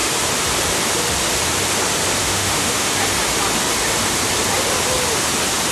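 Water pouring over a wide stone weir, a steady, even rush of noise that does not change.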